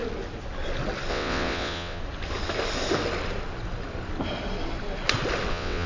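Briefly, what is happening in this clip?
A hooked salmon thrashing and splashing at the surface of a shallow river in repeated surges, over the steady rush of the flowing water.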